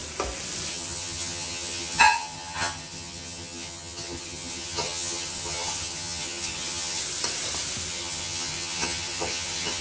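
Sliced onions, chopped tomatoes and green chillies sizzling in hot oil in a kadai while a slotted spatula stirs them, with a steady hiss and a few sharp knocks of the spatula against the pan, the loudest about two seconds in.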